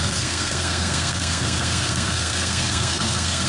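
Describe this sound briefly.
Pork pieces frying in rendered pork fat in a stone-coated wok: a steady sizzle, stirred with a wooden spatula, with a few sharp clicks along the way.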